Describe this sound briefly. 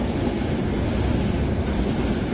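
Passenger trains running through a station.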